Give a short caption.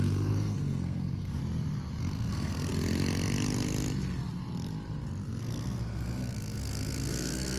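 Small pit bike engines revving up and dropping back again and again as the bikes ride the track, with the pitch rising and falling through the gears.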